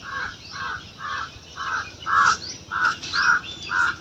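A crow cawing over and over, faintly, about two caws a second, with a few thin high chirps of small birds among them.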